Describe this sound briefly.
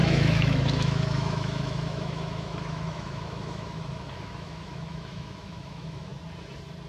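A motor vehicle passing by.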